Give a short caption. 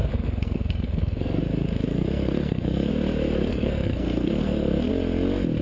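KTM 530 XC-W's single-cylinder four-stroke engine running under load on a dirt trail, its revs rising and falling as the throttle is worked.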